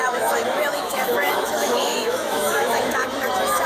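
Many people talking at once: steady, overlapping crowd chatter at a party.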